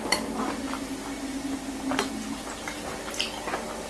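Someone chewing and eating noodle soup, with a few light clinks of a metal fork against a glass bowl.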